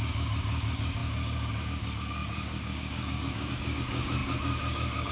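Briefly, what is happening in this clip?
2013 Triumph Street Triple R's 675 cc three-cylinder engine idling steadily, still warming up after a cold start.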